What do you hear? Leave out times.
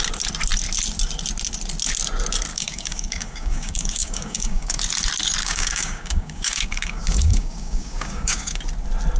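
Metal climbing gear, carabiners and nuts on a trad rack, jangling and clinking as it is handled and moved.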